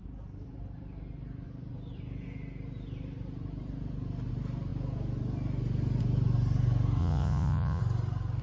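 A motor vehicle's engine hum, low and steady, growing louder to a peak about two-thirds of the way through and then easing off, as a vehicle passes by.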